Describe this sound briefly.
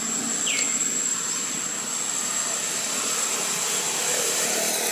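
Tropical outdoor ambience: a steady high-pitched insect drone over a soft background hiss.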